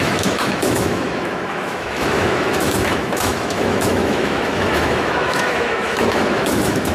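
Foosball play: irregular sharp knocks of the ball being struck by the plastic players and the rods clacking against the table, some in quick pairs, over a steady background of hall noise.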